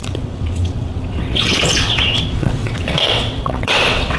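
A few brief mouth and hand sounds from the man at the table after eating spicy noodles: a breathy hiss about two seconds in, then two short clicks near the end.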